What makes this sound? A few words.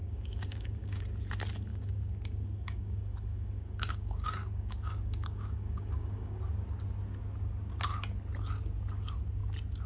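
chocolate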